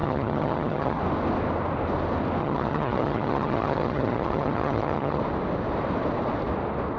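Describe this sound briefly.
Wind rushing over the microphone of a camera on a moving scooter, with road noise, steady throughout. A vehicle horn toots several times.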